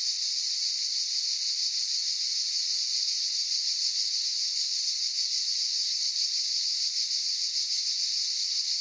Soundscapes > Nature
Cicada - Cigales - South of France
Recorded nearby Toulon, sounth of France.